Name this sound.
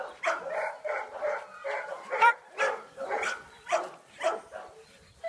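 dog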